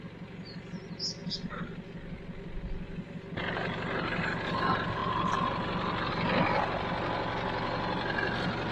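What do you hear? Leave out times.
Isuzu D-Max's 2.5-litre turbodiesel running faintly at a crawl as the bakkie comes down a steep rutted dirt track, slowly growing louder as it nears.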